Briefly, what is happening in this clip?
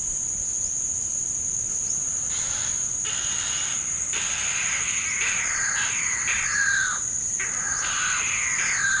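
Steady high-pitched drone of crickets and cicadas, with scattered faint bird chirps.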